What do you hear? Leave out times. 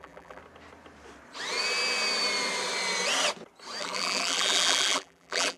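Cordless drill driving screws into pine boards.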